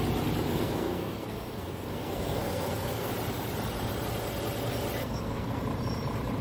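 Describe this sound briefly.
Scania R tractor unit's 13-litre straight-six diesel engine idling steadily.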